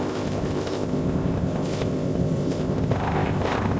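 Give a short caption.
Strong wind buffeting the microphone, loud and steady, aboard a sailboat heeled over under sail, with rough water rushing past the hull.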